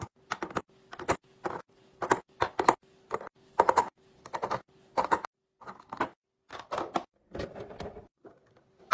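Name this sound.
plastic containers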